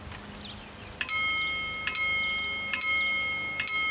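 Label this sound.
level crossing bell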